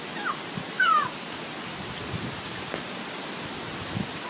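Steady high buzz of insects, with two short falling chirps about half a second in and a single sharp click near the middle.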